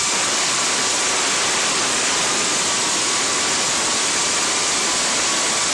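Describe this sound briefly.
Onboard audio of a Cinequeen FPV quadcopter in flight: a loud, steady rush of propeller wash and wind over the camera microphone.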